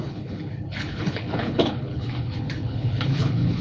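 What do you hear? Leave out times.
Cardboard packing being handled and pulled out of the plastic tub of a portable washing machine.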